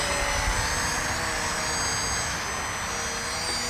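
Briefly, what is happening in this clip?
Small electric RC aerobatic airplane, an E-flite Edge 540 QQ, flying: the electric motor and propeller whine, the pitch rising and falling with throttle and as the plane passes.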